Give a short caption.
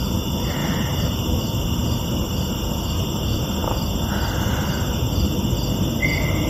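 Night insects chirping in a steady, faint, high-pitched trill, with no thunder audible.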